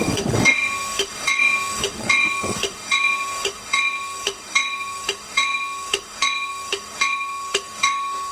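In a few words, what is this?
crossing bell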